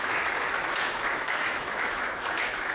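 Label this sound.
audience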